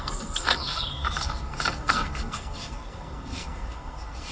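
Screw cap being twisted back onto a BMW's coolant expansion tank by a gloved hand. Faint rubbing and small clicks of the cap turning on its threads come in short, scattered scrapes.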